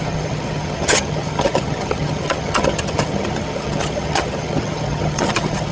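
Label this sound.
disassembly clicks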